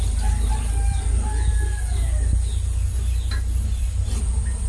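A rooster crowing in the background, one long call lasting about two seconds, over a steady low hum. Near the end come a couple of light clinks of steel dishes being handled.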